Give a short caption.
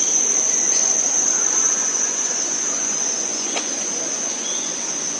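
Insects trilling in one steady high-pitched drone, with faint short chirps scattered through it.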